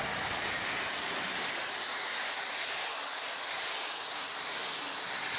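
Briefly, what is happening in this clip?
Intercity passenger train hauled by an EP09 electric locomotive passing at speed.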